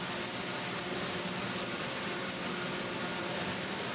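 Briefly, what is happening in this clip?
Plastic sheet extrusion line running: a steady, loud machinery noise with several faint steady hum tones in it.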